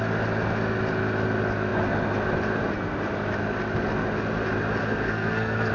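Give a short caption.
Motorcycle engine running while riding.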